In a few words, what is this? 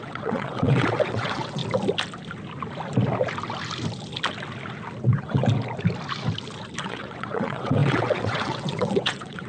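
canoe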